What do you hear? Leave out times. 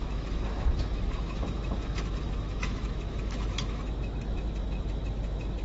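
Antique Badische clock movement running on the bench: rapid regular ticking with occasional louder clicks from its levers.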